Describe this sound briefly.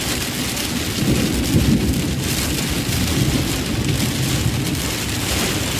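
Heavy rain falling on a car's roof and windshield, heard from inside the moving car.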